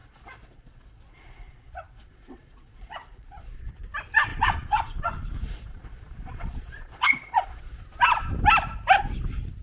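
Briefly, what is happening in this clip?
Dogs barking in quick, excited runs of short barks, several times over, with a low rumble under the later barks.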